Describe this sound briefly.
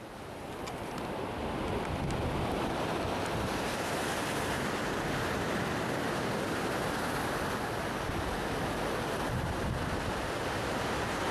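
Ocean surf washing onto a sandy beach, with wind on the microphone.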